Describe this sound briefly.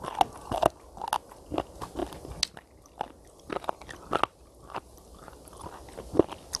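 Close-up crunching and chewing of raw sea cucumber pieces, with many sharp crunches.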